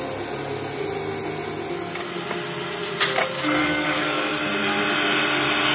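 Metal lathe running as it turns a part. A sharp click comes a little after three seconds in, after which a steady hum joins and the running grows slightly louder.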